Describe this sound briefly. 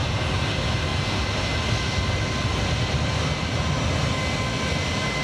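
Boeing 757-200 jet engines at takeoff power as the airliner rolls, lifts off and climbs away.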